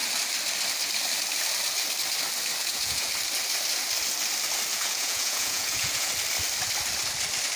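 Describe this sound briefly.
Water falling in thin streams and sheets over a stone cascade wall into a pool below, a steady splashing rush.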